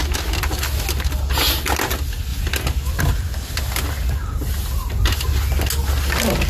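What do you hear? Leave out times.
Irregular clicks and knocks of hard plastic console trim and wiring connectors being handled and worked with a screwdriver, over a steady low hum.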